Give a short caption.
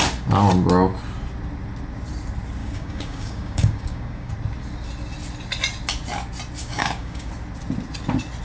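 Clear plastic trading-card holders being handled and set down.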